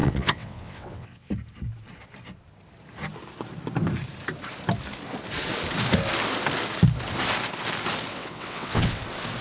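Footsteps and knocks on the wooden steps and floor of a hide, then from about five and a half seconds in, continuous rustling of plastic bags and clothing broken by a few dull thumps.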